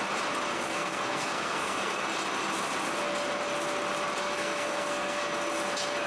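XGJ560 vertical ring-die wood pellet mill and its 90 kW electric motor running steadily while pressing sawdust into pellets, a loud even mechanical noise. A steady whine sets in about two and a half seconds in and holds.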